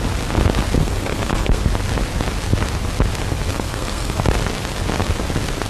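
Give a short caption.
Surface noise from the optical soundtrack of a worn 1930s film print.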